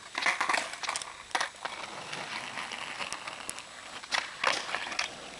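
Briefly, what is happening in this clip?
Skateboard clacking on asphalt during a varial flip.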